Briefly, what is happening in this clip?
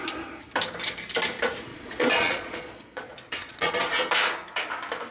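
Flexible rods of a dryer vent cleaning brush kit being handled and unscrewed with pliers: irregular knocks, clatter and rubbing.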